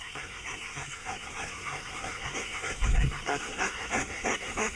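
A dog panting rapidly close to the microphone, about five breaths a second, after running. A brief low thump about three seconds in.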